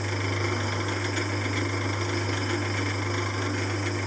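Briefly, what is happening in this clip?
Small metalworking lathe running steadily, spinning a flywheel during a light skimming pass to clean etch marks off its face.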